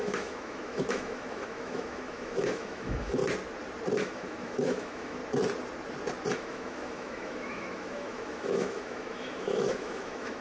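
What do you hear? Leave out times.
Knife chopping an onion on a plastic cutting board.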